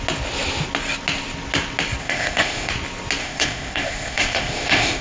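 Chalk clicking and scratching on a chalkboard as a graph is drawn: a faint, irregular run of sharp taps, about three a second.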